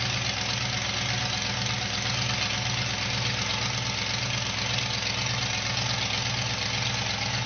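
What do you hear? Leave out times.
Supercharged 6.6 L Duramax diesel V8 in a top-fuel dragster running at idle with a loud, even, pulsing beat.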